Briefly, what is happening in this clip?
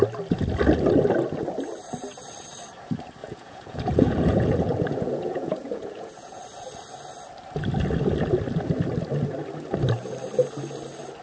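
Scuba diver breathing through a regulator underwater: a short hiss on each inhale.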